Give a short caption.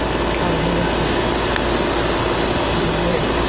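Outdoor air-conditioning condenser unit running: a steady hum of fan and compressor.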